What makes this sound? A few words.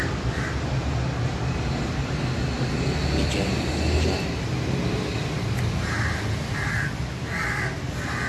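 animal call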